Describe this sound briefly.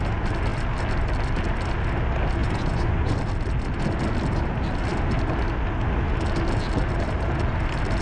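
Steady wind rush on the microphone and tyre noise from an electric bicycle riding along a paved path, with a few faint steady tones running under it.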